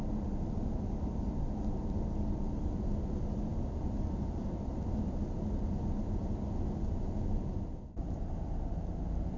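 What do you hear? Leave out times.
Steady car driving noise heard from inside the cabin: a low engine and tyre rumble on the road that barely changes.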